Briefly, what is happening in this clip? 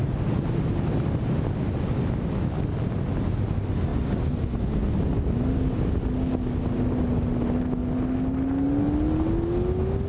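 McLaren 12C twin-turbo V8 pulling on track.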